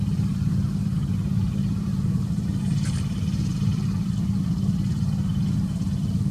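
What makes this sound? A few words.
rumble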